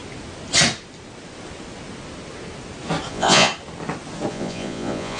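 Pug making a few short snorting sounds as it rolls on its back on a sofa. The loudest come about half a second in and about three and a half seconds in.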